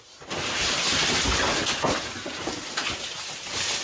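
Clear plastic wrapping around a rolled inflatable boat crinkling and rustling as the boat is hauled up out of a cardboard box, with a few sharper crackles, the loudest about two seconds in.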